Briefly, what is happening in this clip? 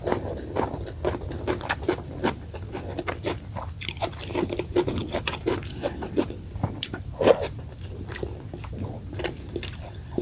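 Close-up eating sounds: a person chewing and biting mouthfuls of rice and fish curry eaten by hand, with many sharp, irregular wet mouth clicks and crunches.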